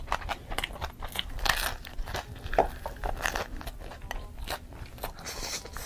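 A person eating close to the microphone: chewing and biting into noodles, pizza and fried chicken. The sound is a quick, irregular run of short crackling clicks.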